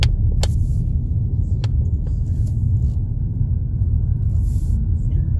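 Steady low rumble of a car driving, heard from inside the cabin, with a few light clicks in the first two seconds.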